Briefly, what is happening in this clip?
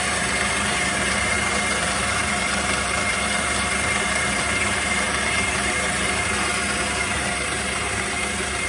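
Electric stand mixer running at a steady speed, its beater turning flour in a steel bowl under a pouring shield.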